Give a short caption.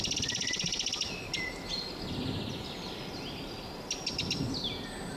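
Woodland songbirds singing and calling: many short chirps and whistled phrases.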